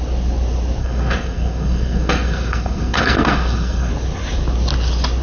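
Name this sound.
room tone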